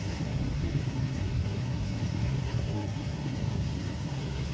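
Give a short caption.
Air rushing past the canopy of an ASK-21 glider in flight, a steady rush heard from inside the cockpit.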